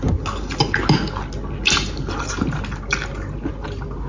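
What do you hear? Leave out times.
Two people eating noodles: wet chewing and slurping of noodle strands.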